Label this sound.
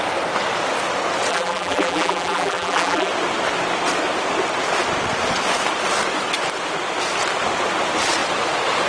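stream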